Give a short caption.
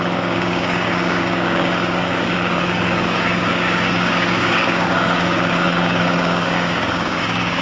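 Small helicopter's engine and rotor running steadily as it hovers and manoeuvres low over the ground, the sound swelling and easing a little several times.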